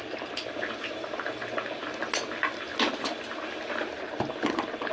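Masoor dal and bathua greens simmering in a steel pot, a soft steady bubbling, with a few sharp metal clinks, the clearest about two and three seconds in.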